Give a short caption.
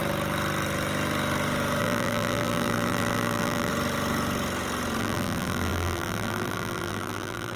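Bohm HB14 twin-cylinder Stirling model engine running with its sewing-machine-like mechanical whir.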